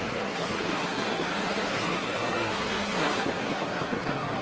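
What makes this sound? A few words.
surf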